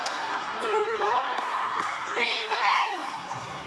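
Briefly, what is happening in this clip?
Basketball game on a hardwood gym floor.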